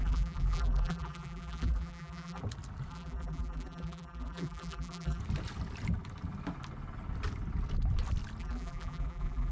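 Water lapping and splashing against a small fishing boat's hull, with scattered knocks and clicks on board.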